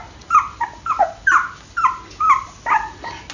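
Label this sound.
puppy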